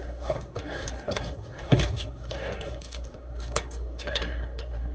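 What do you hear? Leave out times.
A screwdriver tip poking and scraping at plastic chicken waterer nipples and the ice at their tips, making scattered small clicks and crunches, under a faint steady hum.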